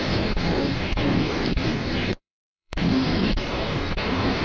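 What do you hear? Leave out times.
Loud, overloaded roar of running vegetable-processing machinery, the washer and cutter.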